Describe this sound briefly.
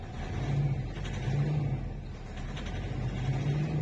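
Mitsubishi Strada's diesel engine running and revved in several short blips, rising and dropping back each time. It runs now that the faulty immobilizer antenna ring behind the steering wheel has been unplugged, after the truck had cranked without starting.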